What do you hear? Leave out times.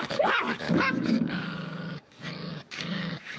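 Puppy growling and giving short, high yips over and over, many of them sliding up and down in pitch.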